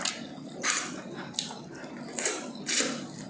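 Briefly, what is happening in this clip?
Wet, smacking eating sounds of saucy pork ribs being chewed and pulled apart by hand.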